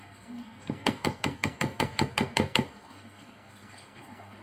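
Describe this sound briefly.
A plastic cup of thick coconut milk knocked over a plastic mixing bowl to shake the milk out.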